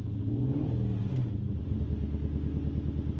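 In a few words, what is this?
V8 engine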